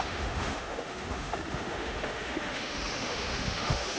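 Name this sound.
ocean surf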